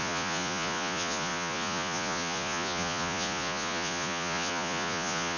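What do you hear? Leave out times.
Steady rainfall: an even hiss of rain with many small drop ticks, unchanging throughout.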